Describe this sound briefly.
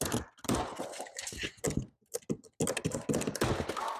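Large cardboard shipping box being opened by hand.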